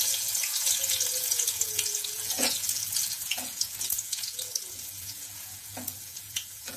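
Besan-battered night jasmine leaf pakoras sizzling in hot oil in a nonstick wok. The sizzle fades gradually, and a metal slotted spatula clicks against the pan several times as the fritters are turned.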